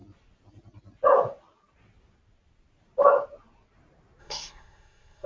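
A dog barking twice, two short barks about two seconds apart.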